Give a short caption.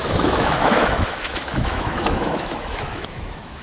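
Seawater splashing and sloshing as a plastic bucket is dipped into the shallow surf and filled. Small waves wash in, and wind buffets the microphone.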